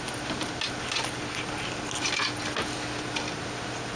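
Cat playing with a pink silver vine toy: scattered sharp clicks and light jingling rattles of the toy and paws, in small clusters, the loudest a little before three seconds in.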